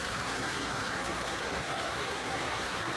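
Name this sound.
model train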